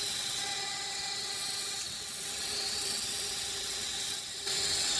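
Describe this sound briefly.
CNC router spindle with an end mill cutting MDF: a steady high whine with cutting noise.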